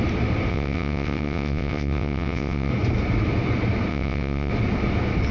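Steady low vehicle rumble with a faint steady high whine and a few light clicks.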